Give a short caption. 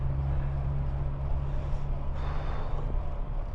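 Wind rushing over a handlebar-mounted GoPro's microphone and road noise from a road bike rolling on wet pavement.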